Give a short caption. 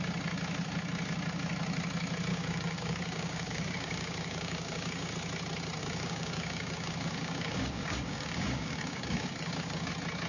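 Mercedes-Benz OM617 five-cylinder diesel engine running on its newly fitted M injection pump.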